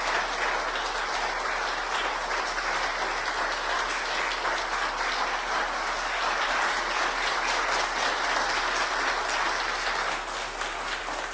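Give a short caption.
A roomful of people applauding: the clapping starts all at once, loud and dense.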